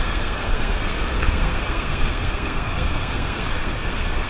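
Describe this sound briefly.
Ocean surf washing up onto the sand, with a low rumble of wind buffeting the microphone.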